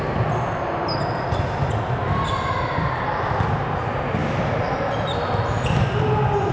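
Indoor volleyball game in a gymnasium: volleyballs being hit and hitting the floor, with short sneaker squeaks on the court, over a steady echoing hall din.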